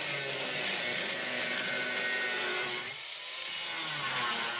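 Ryobi Handyline angle grinder running and grinding through a rusted steel seat-hanger bolt, its galvanizing worn away. The grind is steady with a whine, and eases off briefly about two and a half seconds in before it bites again.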